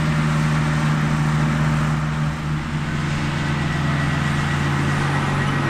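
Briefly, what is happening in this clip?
Case IH Quadtrac tracked tractor's diesel engine running steadily under heavy load as it pulls a wide tillage implement through stubble.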